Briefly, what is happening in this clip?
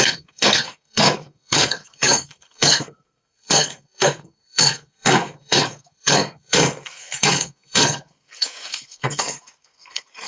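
Hammer blows smashing a white ceramic coffee cup inside a plastic bag into small chips to use as boiling stones.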